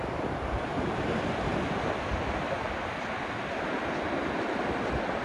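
Atlantic Ocean surf breaking and washing up a flat beach: a steady hiss of waves, with a low rumble of wind on the microphone.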